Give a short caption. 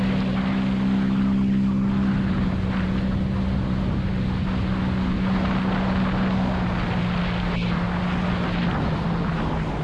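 Jet ski engine running at a steady speed, with a rush of wind and water.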